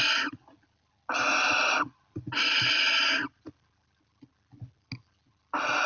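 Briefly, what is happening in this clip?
Barn owls in a nest box giving five long, harsh hissing calls, the snoring food-begging hiss of owlets, with a rodent being passed around. Small knocks and scratches of the birds moving in the nest fall between the calls.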